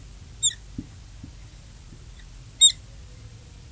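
Marker squeaking on a whiteboard during writing: two short high squeaks about two seconds apart, over near silence.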